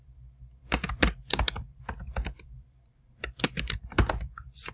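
Typing on a computer keyboard: quick runs of keystrokes with a short pause of about half a second midway.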